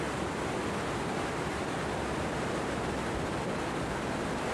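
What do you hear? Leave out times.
Whitewater rushing steadily through the concrete channel of a canoe-kayak slalom course, a constant hiss of rapids.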